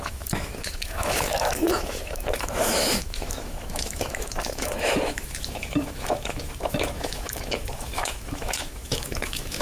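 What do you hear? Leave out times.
A person chewing and biting food close to the microphone, with frequent crunches and small mouth clicks.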